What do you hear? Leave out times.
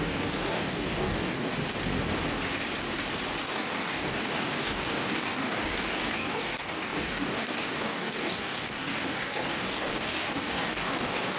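Steady rain falling, a dense hiss with scattered sharp drop ticks.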